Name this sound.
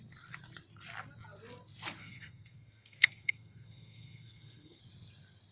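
footsteps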